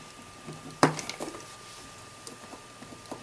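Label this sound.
radio chassis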